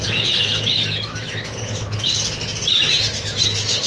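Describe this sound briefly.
A large flock of budgerigars chattering and chirping continuously, with wings flapping as birds fly about, over a faint low steady hum.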